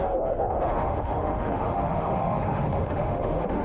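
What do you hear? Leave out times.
Water rushing past a camera held underwater beside a moving sailboat's hull: a loud, steady, muffled churning with the high sounds cut off.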